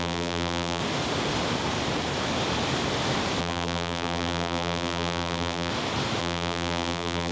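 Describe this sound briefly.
Waterfall on a small mountain stream, its falling water making a loud, steady rush.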